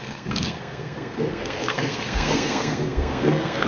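Small wet mouth sounds from a golden retriever puppy licking and chewing, with scattered little clicks and two dull low thumps in the second half.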